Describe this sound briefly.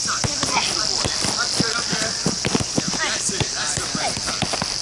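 Soccer balls struck by players' feet in a one-touch passing drill: a string of irregular sharp thuds, with faint voices of players and a steady high hiss behind them.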